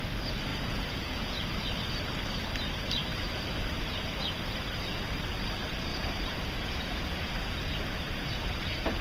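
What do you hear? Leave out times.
Floodwater from a broken water main running in a shallow stream over ice and snow.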